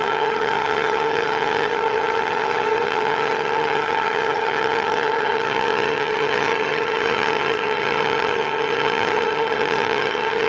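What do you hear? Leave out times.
Marine travel lift running while hauling a boat out of the water: a steady engine hum with a constant whine that does not change.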